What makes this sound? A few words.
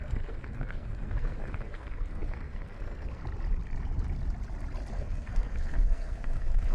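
rushing water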